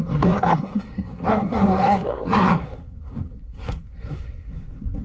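Handling noise: an Eton Zoneguard weather radio and its power cord being plugged in, moved and set down on a wooden tabletop, with irregular knocks, rubbing and scraping, loudest from about one to two and a half seconds in.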